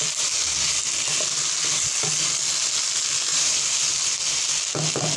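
Diced potato, carrot and onion sizzling in oil in a nonstick frying pan while a wooden spatula stirs them, with a few spatula scrapes against the pan about four and a half seconds in.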